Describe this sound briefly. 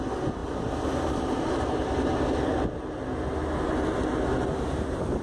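Steady wind buffeting the microphone over the rush of sea water along a moving ship's side.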